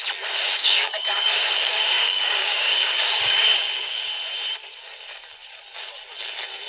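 Static hissing from the small speaker of a Murania one-transistor AM radio kit as it is tuned between stations. A steady high whistle comes in about half a second in and cuts off about four and a half seconds in, the kind of squeal the builder keeps for gain on faint stations.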